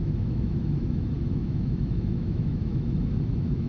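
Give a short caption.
Airbus A320 cabin noise while taxiing: the engines and cabin air make a steady low rumble, with a faint steady high whine over it.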